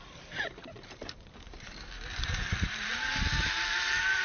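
Zip line trolley running along the steel cable, a whine that rises in pitch and grows louder as the rider picks up speed, after a few light clicks in the first second or so.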